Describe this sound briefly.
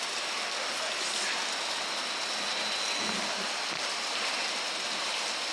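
Water running steadily from a hose end into a floor trench drain, a constant splashing rush. It is flushing the drain so that dumped yeast will not stick in the line.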